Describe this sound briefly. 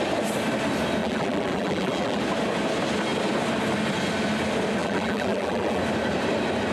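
Covered hopper cars of a Union Pacific freight train passing close at over 70 mph: a loud, steady rush of steel wheels running on the rails.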